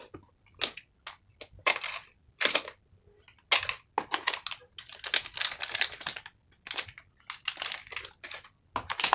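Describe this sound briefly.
Packaging handled by hand during an unboxing: faint, irregular bursts of rustling and crinkling, with scattered clicks and taps of items against the box tray.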